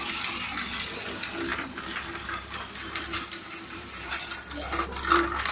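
Motorised toy train running on a plastic track set: its small motor and gears whirring, with a steady stream of plastic clicks and rattles.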